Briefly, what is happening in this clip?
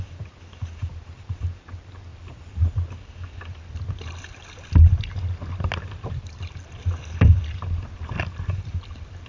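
Choppy water lapping and slapping against a kayak's hull.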